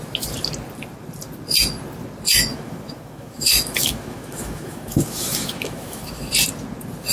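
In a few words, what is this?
knife cutting meat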